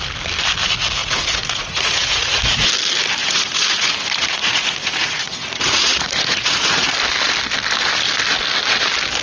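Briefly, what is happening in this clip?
Lay's potato chip packets being torn open and crinkled by hand, with chips spilling out of them.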